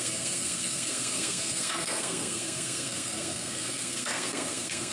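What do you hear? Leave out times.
Food sizzling on a flat-top griddle, bulgogi beef, onions and cheese on a tortilla.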